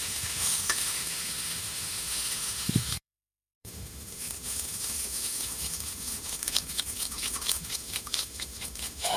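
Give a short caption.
Fish pieces frying in a stainless-steel pot with a steady sizzle, chopsticks and a spoon clinking against the pot as they are stirred.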